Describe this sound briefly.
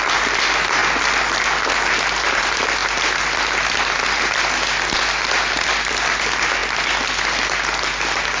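Audience applause.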